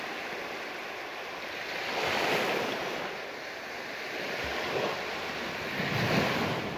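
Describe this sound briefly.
Small sea waves breaking and washing up a shallow sandy beach.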